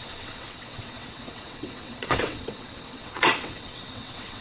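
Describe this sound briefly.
Crickets and other night insects chirping in a steady, high-pitched pulsing chorus, broken by a couple of sharp clicks.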